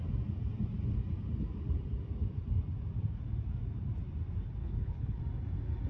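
Heritage passenger carriages rolling past on the rails, their wheels making a steady low rumble on the track.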